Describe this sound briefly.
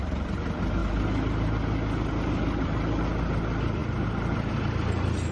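Diesel engine of an old mobile crane truck running steadily under the load of a sailboat hanging from its jib.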